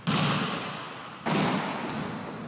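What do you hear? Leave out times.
Basketball bouncing on a hardwood gym floor, each bounce echoing through the empty gym.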